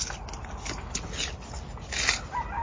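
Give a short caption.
Leaves rustling and crackling in irregular short bursts as foliage is handled close to the microphone.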